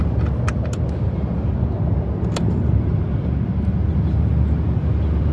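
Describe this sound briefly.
Vehicle engine idling steadily, a low even hum, with a few light metallic clicks over it.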